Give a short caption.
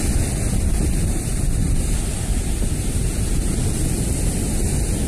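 Surf washing steadily onto a sandy beach, with wind buffeting the microphone and adding a low rumble.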